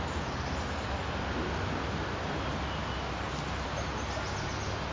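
Steady outdoor background noise: a low rumble under an even hiss, with a few faint high chirps about half a second in and again near the end.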